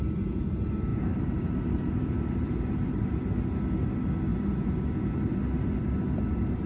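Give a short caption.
Steady low rumble of a Boeing 737-800's CFM56 engines and airframe heard inside the cabin as the airliner taxis after landing.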